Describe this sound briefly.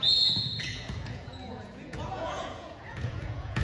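Basketball bouncing on a gym's hardwood floor during play, repeated knocks echoing in a large hall, under indistinct voices of players and spectators.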